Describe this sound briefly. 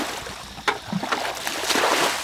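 Water being bailed with a plastic bucket in a flooded rice paddy.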